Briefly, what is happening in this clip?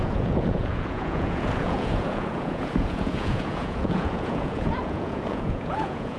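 Whitewater of a long river rapid rushing around a kayak, a steady churning noise with wind buffeting the microphone.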